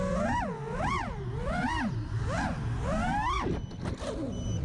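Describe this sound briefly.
FPV quadcopter's brushless motors whining, the pitch swooping up and down again and again as the throttle is punched and eased through flips and dives, over wind rumble on the onboard camera's microphone.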